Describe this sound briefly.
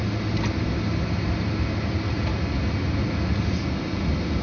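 Vehicle engine running with steady road noise: a low, even hum under a constant hiss.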